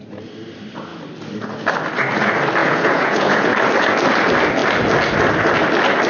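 Seated audience applauding, the clapping breaking out about one and a half seconds in and carrying on steadily after a couple of quiet seconds.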